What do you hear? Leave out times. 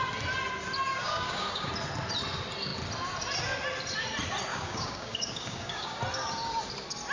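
Basketball game on an indoor hardwood court: the ball dribbling and players calling out, echoing in a large hall.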